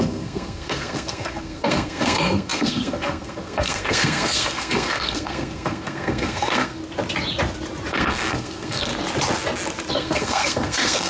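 Scattered small clicks, taps and rustles of hands working a wire under a car's rear bumper.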